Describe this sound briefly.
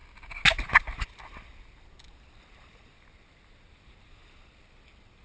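Shallow sea water splashing and sloshing around a camera dipped in and out of the water.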